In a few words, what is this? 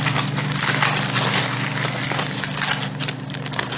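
aluminium foil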